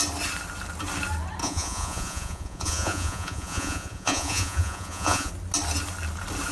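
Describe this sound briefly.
Steel spatula stirring makhana (fox nuts) in a kadhai as they are roasted until crisp: scraping strokes over the pan with several sharp clinks of spatula on metal, and a sizzle under it.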